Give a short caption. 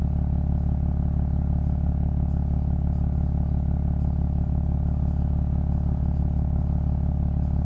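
Steady low rumble of a car on the move, picked up by a camera mounted on the car's outside: wind and road noise that holds an even pitch throughout.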